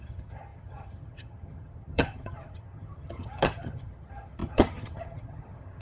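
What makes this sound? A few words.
firewood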